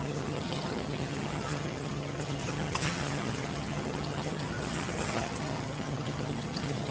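Distant motorboat engine droning steadily across the water, under a steady hiss of wind on the microphone.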